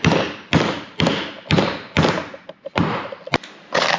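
A hammer driving copper nails into oak frame and planking: seven sharp blows, about two a second, each ringing briefly, then a softer clatter near the end.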